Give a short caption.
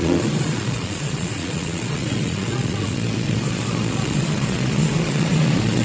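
Steady hum of city road traffic.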